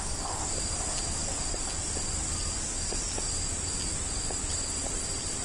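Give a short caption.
Crickets chirping steadily in the background, a high, evenly pulsing trill, with faint light taps of a stylus writing on a tablet screen.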